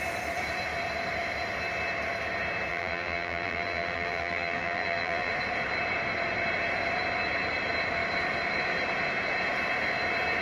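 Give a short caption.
Indian Railways WDG4 diesel-electric locomotive running as it moves slowly past, its EMD two-stroke diesel engine giving a steady drone with a high steady tone over it. The sound grows gradually louder as the locomotive draws near.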